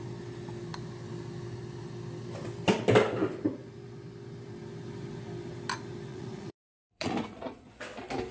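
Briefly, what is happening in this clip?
A metal utensil clinks repeatedly against a glass bowl, mixing spinach and egg, over a steady low hum.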